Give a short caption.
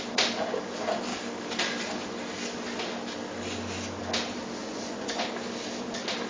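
Irregular short scratching and tapping sounds of handwork on a tabletop, over a steady low hum.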